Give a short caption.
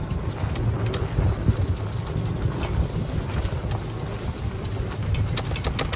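Vehicle driving slowly along a sandy dirt track: a steady low rumble with scattered crackles and ticks throughout.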